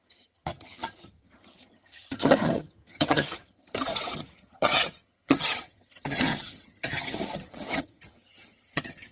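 Repeated clattering of hard objects being handled: about ten separate knocks, clinks and short scrapes at an uneven pace.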